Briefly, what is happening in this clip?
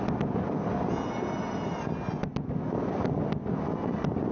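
A fireworks display going off in a fast, irregular barrage of sharp bangs and cracks over a continuous rumble.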